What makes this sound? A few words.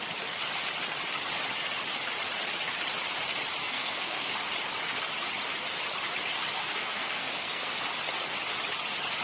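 water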